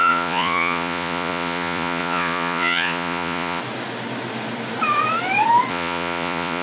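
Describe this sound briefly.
A cat meowing.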